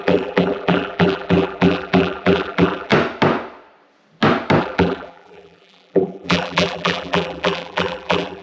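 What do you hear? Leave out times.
Hand file stroking the wooden edge of a vanity cabinet's face frame.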